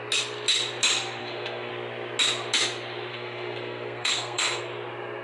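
Sharp metallic knocks of steel tools striking on a car AC compressor's clutch hub: eight strikes in quick groups of two or three, each with a brief ring, over a steady low workshop hum.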